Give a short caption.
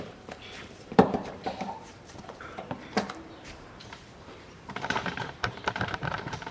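Plastic push clips being pried out of a car's wheel-arch liner and the liner being pulled away.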